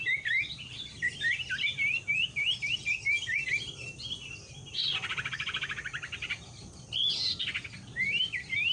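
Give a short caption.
Caged iora (cipoh) singing vigorously.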